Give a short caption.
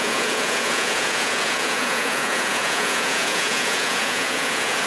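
Passenger train hauled by an EU160 Griffin electric locomotive pulling in to stop alongside the platform.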